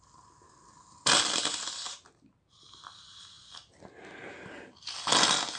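Aerosol can of shaving foam spraying into a bowl: a loud hiss of about a second starting one and a half seconds in, softer hissing after it, then a longer loud hiss from about five and a half seconds in.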